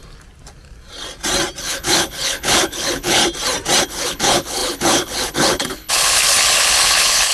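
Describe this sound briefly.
A hand saw cutting through a wooden branch resting on a log, in quick back-and-forth strokes.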